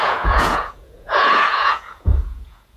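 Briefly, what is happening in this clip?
A voice making several short breathy gasps and sighs with quiet gaps between them.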